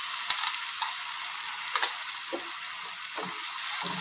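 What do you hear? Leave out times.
Spinach-and-tomato paste sizzling in hot oil in a non-stick pan, just poured in, with a spatula scraping and clicking against the pan as it is stirred.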